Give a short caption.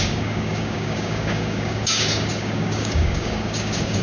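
Wire crate rattling and clicking a handful of times as a pole is worked through its bars.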